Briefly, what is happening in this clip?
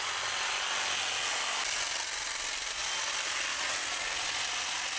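Cordless electric hedge trimmer running steadily, its reciprocating blades cutting through thuja foliage.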